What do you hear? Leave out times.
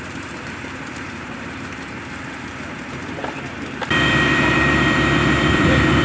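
Fire engine's engine and pump running steadily: a constant drone with a steady high whine.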